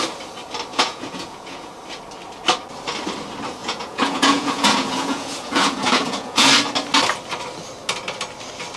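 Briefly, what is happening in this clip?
Irregular clinks, knocks and rustling of things being handled, like camp cookware and utensils being moved about.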